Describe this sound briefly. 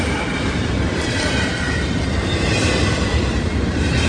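Double-stack intermodal train of loaded container well cars rolling past at close range: a continuous rumble and rattle of steel wheels on the rails, rising and falling as the cars go by, with intermittent wavering high squeals from the wheels.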